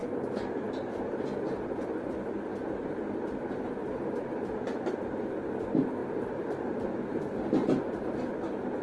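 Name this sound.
camping stove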